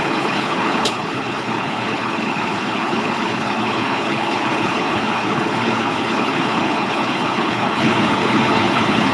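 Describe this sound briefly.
Airbus A220-100's Pratt & Whitney geared turbofan engines running at taxi power, heard from inside the cabin as the jet taxis and lines up on the runway: a steady rumble and hiss.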